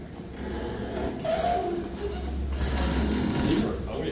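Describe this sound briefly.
Elevator's single-speed center-opening hoistway and car doors sliding open.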